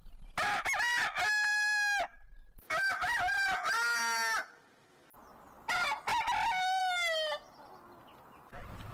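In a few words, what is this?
rooster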